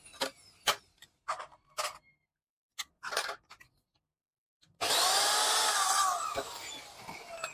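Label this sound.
power drill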